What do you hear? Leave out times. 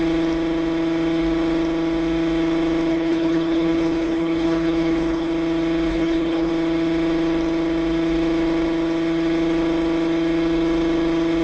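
Yamaha RXZ's 135 cc two-stroke single-cylinder engine running at constant revs as the motorcycle cruises along a highway. Its pitch holds steady throughout.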